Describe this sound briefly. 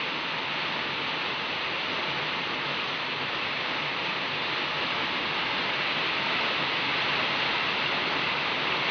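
Steady hiss of noise with no distinct knocks or calls, slowly growing louder.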